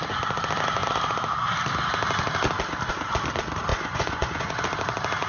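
Rifle fire with blank rounds: rapid, irregular bursts of automatic and single shots, many per second, from several guns at once.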